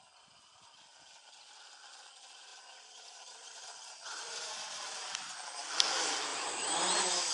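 RC quadcopter's electric motors and propellers whirring, growing steadily louder as it flies in close, then cutting off abruptly near the end as the quad comes down in the grass.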